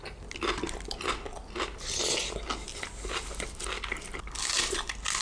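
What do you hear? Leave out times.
Close-miked crunchy biting and chewing of raw vegetables and spicy papaya salad, a run of sharp crunches.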